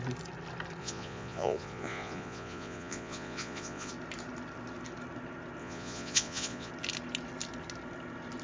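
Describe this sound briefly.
Skunks and raccoons eating peanuts and seed on a wooden deck: scattered crunching and chewing clicks, over a steady low hum.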